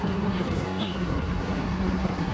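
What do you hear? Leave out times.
Diesel engine of a large intercity coach bus running as it moves slowly past at close range, over steady road-traffic noise.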